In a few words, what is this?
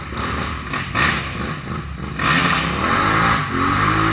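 ATV engine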